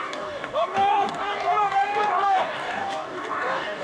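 Several voices calling and shouting across an outdoor football pitch, players and onlookers at once, loudest about a second in, with a few short sharp knocks among them.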